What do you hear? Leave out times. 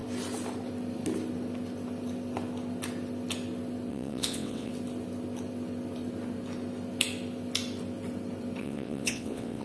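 A person eating by hand: wet chewing and sharp, irregular lip-smacking clicks while eating rice and pork, over a steady low hum.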